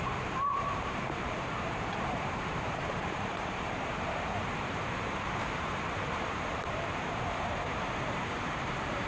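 Steady outdoor background hiss, with one short, loud call about half a second in and a single sharp click about six and a half seconds in.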